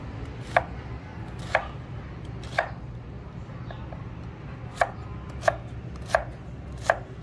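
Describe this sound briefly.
Chef's knife chopping red onion on a wooden cutting board: sharp single knocks of the blade on the board.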